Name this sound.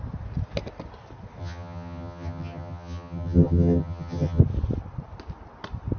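football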